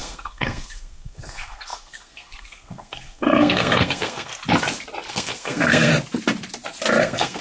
| - Description - |
Group of pigs making noises in their pen, recorded in a rural area.